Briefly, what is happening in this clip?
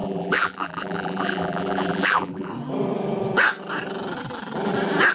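A small dog howling with its muzzle raised.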